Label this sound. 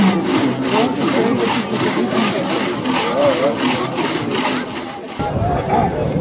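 crosscut saw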